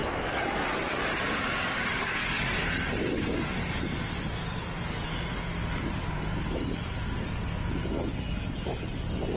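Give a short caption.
Urban street ambience with a steady low rumble of traffic.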